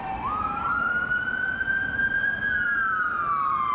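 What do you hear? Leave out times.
Emergency-vehicle siren on a Danish emergency-doctor car (VW Touareg) running with blue lights.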